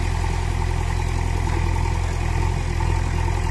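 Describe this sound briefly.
Engine idling steadily with a low, unchanging hum, with a few light clicks scattered through it.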